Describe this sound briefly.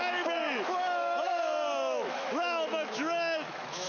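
A man's voice, the excited commentary of a basketball broadcast, with long drawn-out, swooping pitch, over arena noise.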